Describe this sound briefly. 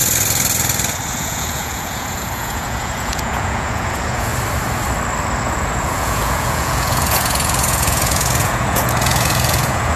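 Mega Moto 105cc mini bike's small four-stroke single-cylinder engine running under a child rider.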